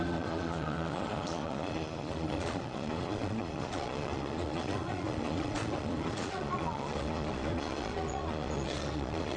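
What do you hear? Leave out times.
Diesel railcar running on single track, heard from the cab: a steady engine drone with wheels clicking over rail joints.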